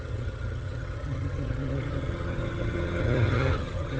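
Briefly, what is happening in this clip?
Hero XPulse 200 4V's single-cylinder engine running under load as the motorcycle climbs a hill road.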